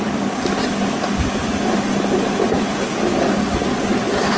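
Scissors snipping and cutting through the tape and cardboard of a shipping box, with a few small clicks and a brief scraping cut near the end, over a steady low background hum.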